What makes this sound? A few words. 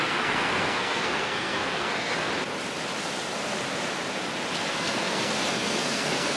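surf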